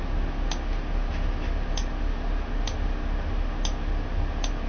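Computer mouse clicking: about five sharp, separate clicks roughly a second apart, over a low steady hum.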